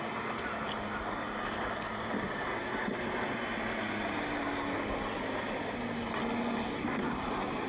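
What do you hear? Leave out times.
RC crawler trucks with brushed 540-size 27-turn motors driving over gravel: a steady electric motor and gear whine that steps up and down in pitch as the throttle changes, over a noisy crunch of tyres on loose stones.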